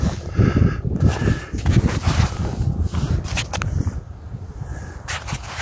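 Footsteps through dry prairie grass, a few short crisp rustles, over an uneven rumble of wind on the microphone; it gets quieter after about four seconds.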